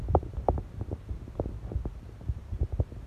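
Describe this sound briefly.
Steady low hum of running aquarium equipment.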